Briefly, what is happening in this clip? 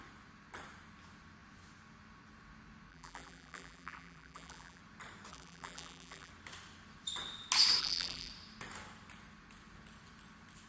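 Table tennis ball clicking off the bats and the table, many bounces carrying a short high ping. The clicks come in two clusters of quick exchanges.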